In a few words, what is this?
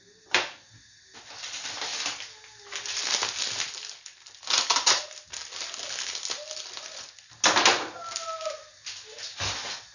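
pan lid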